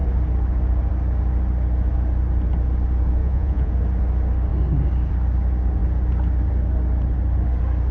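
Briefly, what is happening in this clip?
Steady low hum over constant background noise, the room tone of the narrator's microphone.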